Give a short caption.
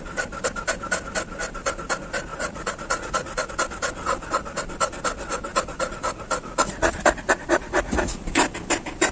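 A man breathing hard and fast in a quick, steady rhythm while doing push-ups, winded well into a long bodyweight workout challenge.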